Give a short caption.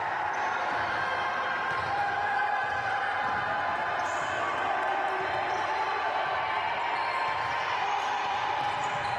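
Basketball being dribbled on a hardwood court in a large, echoing gym, with players and coaches calling out.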